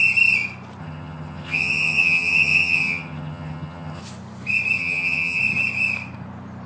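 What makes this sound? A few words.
whistle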